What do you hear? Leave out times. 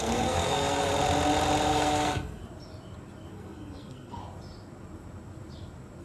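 Industrial overlock machine used for pico edging, stitching in two runs.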